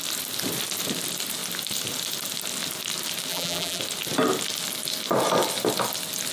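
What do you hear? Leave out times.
Bacon pieces and sausage balls sizzling in rendered fat in a stainless steel frying pan as garlic purée is stirred in with a metal spoon.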